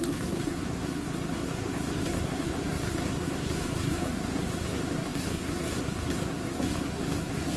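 Ichiban 168F-1 6.5 hp gasoline engine driving a pressure-washer plunger pump, running loud and steady after settling about half a second in. The set is very noisy and vibrates hard, because the pump is not yet aligned with the engine.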